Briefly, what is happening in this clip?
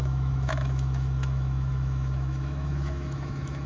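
An engine idling steadily.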